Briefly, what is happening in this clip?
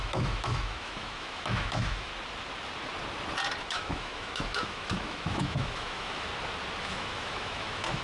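Hand-tool work on a log building's porch footing: irregular sharp knocks and strikes.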